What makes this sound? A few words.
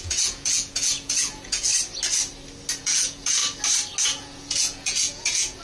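knife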